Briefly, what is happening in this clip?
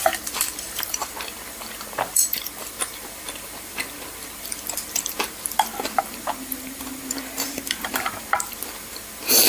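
Wooden chopsticks clicking and scraping against a spoon and a plate as food is picked up, with close-up wet chewing.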